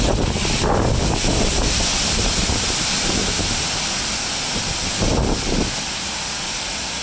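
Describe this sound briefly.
Hurricane Sally's wind gusting through trees with driving rain, buffeting the phone's microphone in heavy swells.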